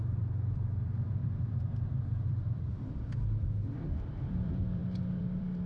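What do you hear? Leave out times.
Audi S3's 2.0-litre turbocharged four-cylinder engine running under way, heard from inside the cabin.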